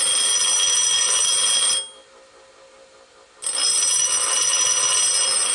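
Twist drill being ground on a bench grinder's coarse aluminum oxide wheel, a loud steady hiss with high ringing tones as the relief behind the cutting lip is ground. The grinding stops about one and a half seconds in and starts again a second and a half later as the drill is touched back to the wheel.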